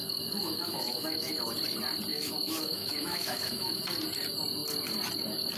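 Crickets chirping in a steady, high, continuous trill, with a few faint clicks.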